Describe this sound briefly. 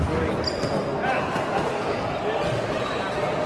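Busy indoor sports hall: a steady murmur of distant voices with scattered sharp pops of pickleball paddles striking balls on neighbouring courts.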